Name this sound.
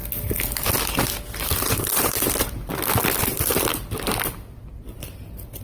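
plastic wrapper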